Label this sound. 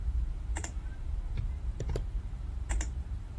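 computer clicks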